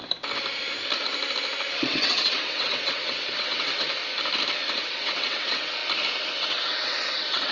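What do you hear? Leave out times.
Electric hand mixer running, its beaters whirring through butter and powdered sugar in a glass bowl while creaming them for frosting.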